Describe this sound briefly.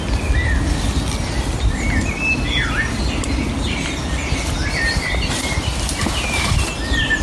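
Small birds singing in woodland, a continuous run of quick twittering chirps, over a low steady outdoor rumble, with a few brief knocks and rustles.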